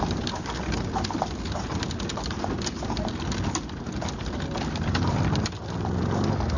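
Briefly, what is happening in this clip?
Horse-drawn buggy rolling along a sealed road, the horse's hooves clip-clopping in a run of sharp clicks over the rumble of the wheels.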